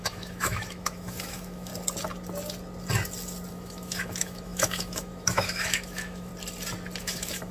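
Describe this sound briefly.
Metal fork working a raw egg into a sticky tuna-and-tapioca dough in a ceramic bowl: irregular wet stirring and scraping, with scattered clicks of the fork against the bowl.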